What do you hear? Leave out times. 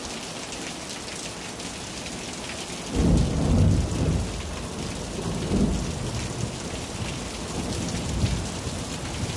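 Rain falling steadily onto a wooden deck and garden plants.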